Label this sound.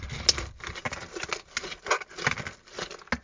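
slime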